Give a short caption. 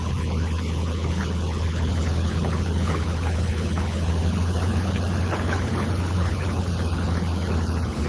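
Shantui bulldozer's diesel engine running steadily under load.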